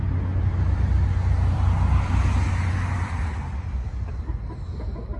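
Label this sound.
background noise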